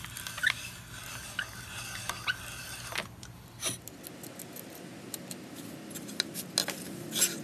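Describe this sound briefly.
An auger bit boring into a walnut saw-tote blank, the wood crackling with a few short squeaks.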